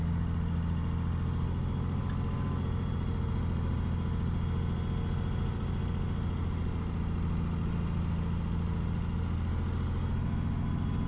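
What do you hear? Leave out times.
Diesel engine of an International ProStar semi-truck running steadily on the highway.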